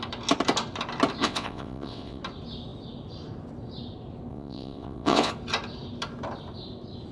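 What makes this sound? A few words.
wrench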